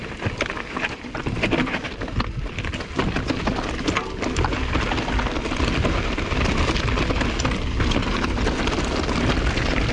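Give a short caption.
Mountain bike riding down a loose trail: wind rushing over the microphone, with tyres crunching on loose dirt and gravel and the bike knocking and rattling over bumps.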